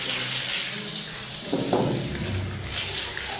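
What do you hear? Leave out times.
Water gushing from a bathroom diverter's wall spout and splashing on the tiled floor as the supply is opened to test the pressure after the diverter cartridge was cleaned. A steady hum comes first.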